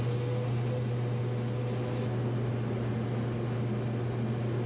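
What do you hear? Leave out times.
Fokker 50 turboprop airliner heard from inside the cabin on approach: the six-bladed propellers give a loud, steady low hum over a broad rush of engine and air noise.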